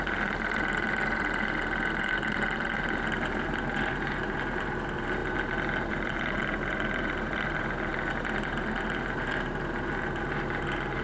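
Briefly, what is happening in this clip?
Homemade free-piston Stirling engine running steadily, its piston shuttling in a glass cylinder and driving a linear generator.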